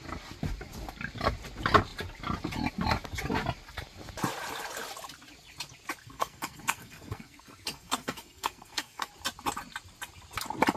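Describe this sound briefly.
A sow and her young piglets grunting and snuffling, with many short clicks and knocks among the grunts.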